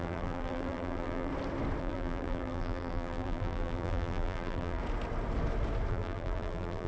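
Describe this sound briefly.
Lyric Graffiti e-bike riding on wet pavement: wind on the microphone and tyre noise, with the electric motor's whine rising and falling in pitch as the speed changes.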